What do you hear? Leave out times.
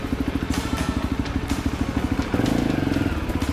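Adventure motorcycle engine running under way, heard from the rider's own bike, with a fast even pulse of firing strokes.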